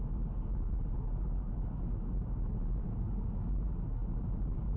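Loud, steady noise of a car cruising at about 80 km/h, as picked up by a dashcam inside the cabin: road and engine noise, heaviest in the low end.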